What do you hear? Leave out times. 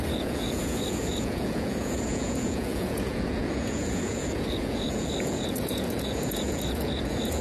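Insects calling.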